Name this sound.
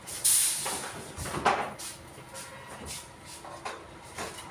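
background noise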